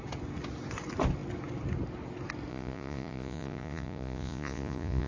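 Audi S8's 5.2-litre V10 idling steadily, with a single sharp thump about a second in.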